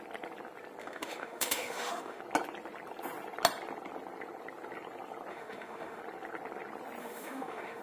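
Thick small-fish curry simmering and bubbling in a wok, with a few sharp clinks of a metal spatula against the pan between about one and a half and three and a half seconds in.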